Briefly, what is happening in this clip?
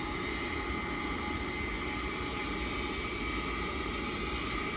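Boeing 747-400 LCF Dreamlifter's four Pratt & Whitney PW4062 turbofans at taxi power. They give a steady rumbling rush with a constant high whine in several pitches.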